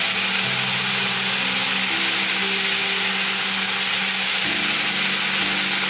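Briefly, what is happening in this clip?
Diced onion, garlic and ginger sizzling in hot oil in a pot while being stirred, with small scrapes and taps of the spoon.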